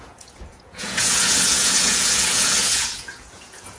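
Kitchen faucet running into a stainless steel sink: a steady hiss of water that starts about a second in and is shut off after about two seconds.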